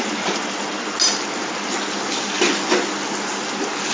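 A spoon knocking against a metal pan while a curry is stirred: one sharp clink about a second in, the loudest sound, and two lighter knocks shortly before three seconds. The curry is simmering steadily underneath.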